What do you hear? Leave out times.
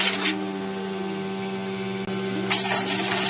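Compressed-air blow gun hissing in long blasts, blowing loose dust off a car engine bay, with a steady low hum underneath.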